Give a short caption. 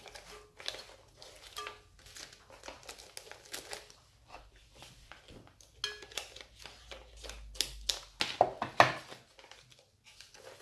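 Shiny silver wrapping paper crinkling and rustling as hands press and fold it around a cylindrical container. It comes in irregular bursts, with three louder crackles spread through.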